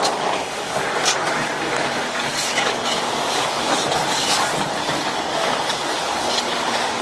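Genie GTH-844 telehandler running while carrying an excavator's grapple claw: a steady mechanical noise with scattered metallic clanks and rattles.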